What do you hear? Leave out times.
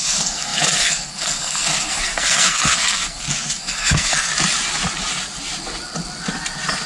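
Irregular rustling and crackling of large leaves and dry leaf litter being handled and moved through.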